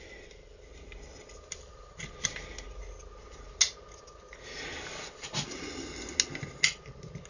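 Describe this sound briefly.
Small metal parts of a garage lock clicking and tapping against the steel lock case as a part is worked back into place by hand.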